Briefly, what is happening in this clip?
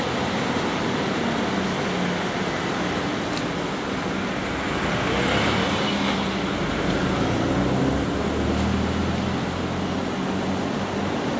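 Container freight train's flatcars rolling away along the track, the rumble of the wheels on the rails easing off as the last wagons recede.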